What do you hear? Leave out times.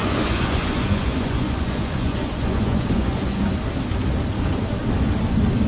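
Heavy rain pouring steadily in a thunderstorm.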